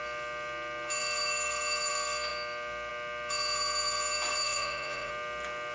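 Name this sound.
telephone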